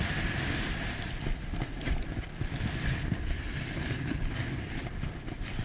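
Wind buffeting an action camera's microphone during a snowboard run, a steady rushing rumble, with the hiss of the board sliding over the snow.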